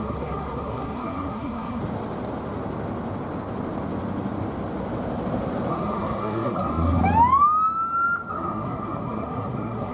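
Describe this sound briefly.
Emergency vehicles running at a scene: a steady engine and traffic rumble.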